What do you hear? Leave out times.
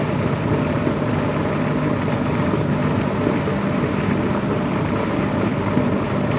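A steady, unchanging motor hum under a constant hiss.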